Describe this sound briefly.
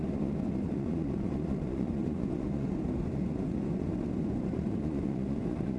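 Steady cabin noise of a Boeing 737-300 climbing out after takeoff: the CFM56-3 turbofans and the rush of air past the fuselage, heard from inside the passenger cabin as an even, low rumble that does not change.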